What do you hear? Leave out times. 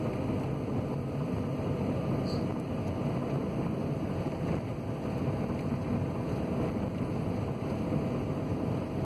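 Car driving along a paved road, heard from inside the cabin: steady engine and tyre noise.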